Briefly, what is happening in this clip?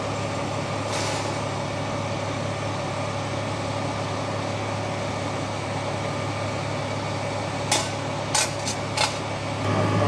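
Pierce ladder fire truck's diesel engine idling with a steady low hum.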